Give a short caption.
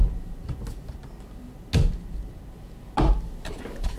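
Stacks of trading cards in hard plastic holders knocked down onto the tabletop.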